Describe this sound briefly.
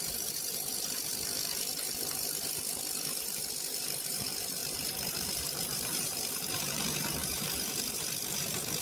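Steady crackle of a stick-electrode welding arc burning on steel, held without a break, from a homemade transformer welding machine run through a current regulator.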